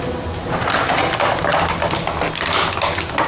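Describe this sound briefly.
Clear plastic packaging crinkling and crackling in irregular bursts as hands pull an action figure and its small plastic blasters out of it.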